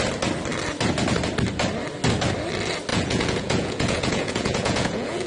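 A 2JZ straight-six in a swapped BMW E30 is revved repeatedly in short blips, about once a second. Its exhaust pops and crackles rapidly throughout.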